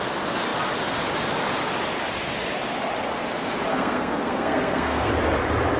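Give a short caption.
Boeing 747-400 on final approach: the jet engines' steady rushing roar grows louder through the passage.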